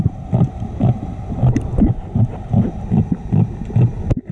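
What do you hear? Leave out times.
Muffled underwater sound picked up by a diving camera.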